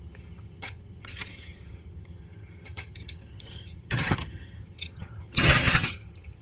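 Hands handling a small plastic toy locomotive: a few light clicks, then two short rustling scrapes about three and a half and five and a half seconds in.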